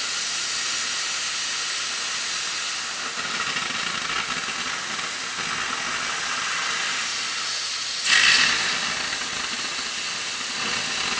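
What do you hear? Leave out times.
Oxy-fuel cutting torch on a Victor pattern-tracing machine hissing steadily as its oxygen jet cuts through 5/8-inch steel plate.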